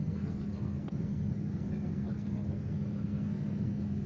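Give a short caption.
Steady cabin noise of a jet airliner in flight, heard from a window seat over the wing: an even, loud drone of engines and airflow with a strong low hum.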